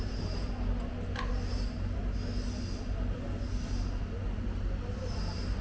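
Steady low mechanical hum and rumble with faint background voices, and a brief rising squeak about a second in.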